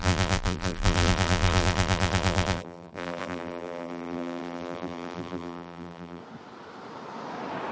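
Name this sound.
gunfire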